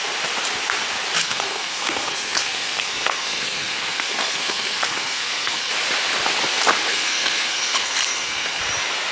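Footsteps on dry leaf litter and stones, irregular crunches and knocks, over a steady hiss of jungle background.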